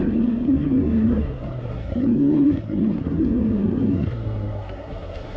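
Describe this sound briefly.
Dirt bike engine revving as it is ridden, the throttle opened and closed in bursts.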